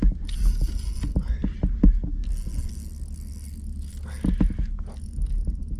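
Fishing reel being worked during a fight with a hooked corvina: irregular mechanical clicks from the reel with stretches of hiss and water noise, over a steady low wind rumble on the microphone.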